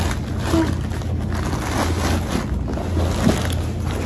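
Soft rustling and shuffling of a fabric dust bag as a leather tote bag is slid out of it, over a steady low hum.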